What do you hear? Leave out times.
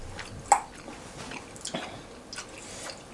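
Eating sounds: wooden utensils clicking and scraping in a frying pan of tteokbokki.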